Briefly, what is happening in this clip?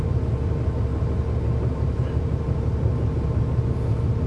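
Cummins ISL9 diesel engine of a 2009 NABI 416 transit bus running steadily, heard from on board: a constant low rumble with a steady hum over it and no change in pitch.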